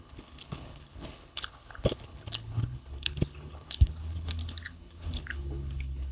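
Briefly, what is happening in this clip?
A person chewing crunchy candy close to the microphone.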